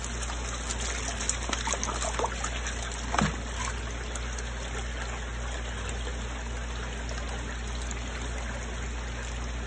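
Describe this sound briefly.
Water trickling steadily into an aerated koi fry holding tub over a constant low hum.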